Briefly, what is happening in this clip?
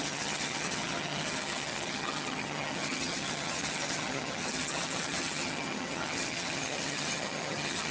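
UV flatbed printer running.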